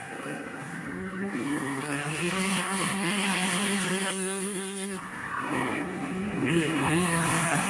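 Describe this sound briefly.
Motocross dirt bike engines revving up and down as riders race over the track jumps, with a person's voice talking over them.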